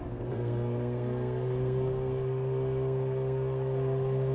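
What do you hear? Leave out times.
Honda CBR motorcycle engine under way, its pitch climbing slowly as it pulls, with short breaks for gear changes.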